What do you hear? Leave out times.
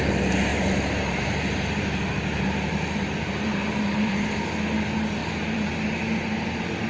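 Twin jet engines of an Airbus A320-family airliner running at taxi power, a steady whine and rumble.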